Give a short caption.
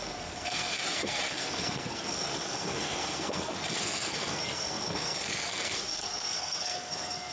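Road and engine rumble inside a BMW roadster driving over a cobbled street.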